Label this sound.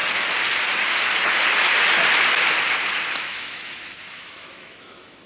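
crowd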